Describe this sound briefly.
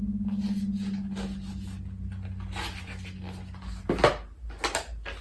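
Small packaged items and a cardboard box being handled: light rustles and clicks.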